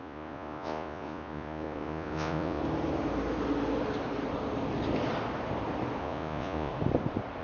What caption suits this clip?
Soundscapes > Urban
City Walk
Old recording, made probably with phone, during one of my 2015's walks around Gdynia.
cars, city, people, street, traffic, walk